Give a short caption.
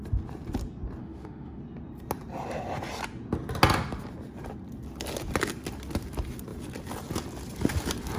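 Plastic wrapping on a trading-card box being torn open and crinkled by hand, with irregular rustles and sharp clicks of the packaging being handled.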